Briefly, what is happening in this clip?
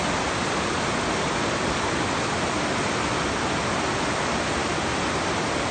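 The Kern River running high, rushing through whitewater rapids in a steady, unbroken rush.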